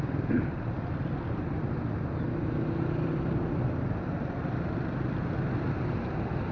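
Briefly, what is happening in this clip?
Small motorcycle engines running in dense traffic, with steady road noise, heard from a motorcycle riding along among them.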